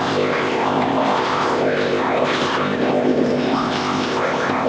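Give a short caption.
Eurofighter Typhoon fighter jet's twin Eurojet EJ200 turbofans: a loud, steady jet roar as the aircraft flies overhead.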